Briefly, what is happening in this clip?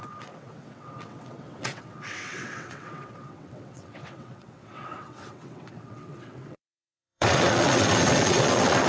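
Gunfire from rifles firing blanks on a film set.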